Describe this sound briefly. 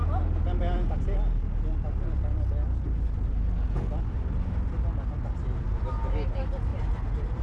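Jeepney's engine and road noise heard from inside the open passenger cabin, a loud steady low rumble while under way.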